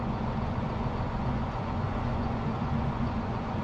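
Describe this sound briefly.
Circular sawmill running steadily, its power unit and spinning blade giving a constant hum with a steady higher tone.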